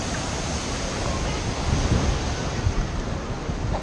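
Wave pool water sloshing and lapping around a camera held at the surface: a steady rushing noise with irregular low thumps, and faint crowd voices beneath.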